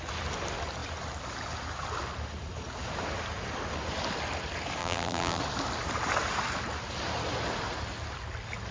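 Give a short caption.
Small waves washing onto the shore.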